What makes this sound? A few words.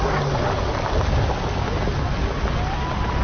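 car engine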